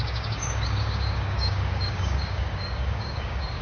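Small songbirds singing quick trills of short high notes, several times, over a steady low rumble of outdoor background noise.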